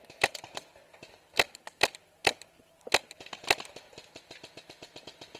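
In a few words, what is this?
paintball marker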